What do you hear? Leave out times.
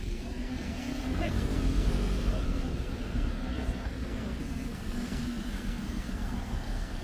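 Rainy city-street traffic.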